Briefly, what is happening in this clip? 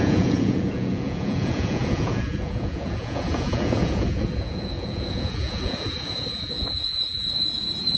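GO Transit bilevel passenger coaches rolling past close by as the train slows, with a heavy rumble of wheels on rail.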